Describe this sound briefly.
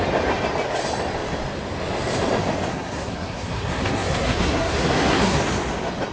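Norfolk Southern freight cars rolling past on jointed track.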